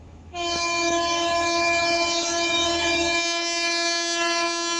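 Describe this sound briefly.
Electric train's horn.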